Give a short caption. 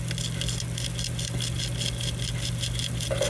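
Monarch caterpillar chewing a milkweed leaf.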